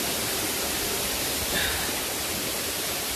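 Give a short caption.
Steady rush of a 50 to 60 metre waterfall, with its stream running over boulders close by.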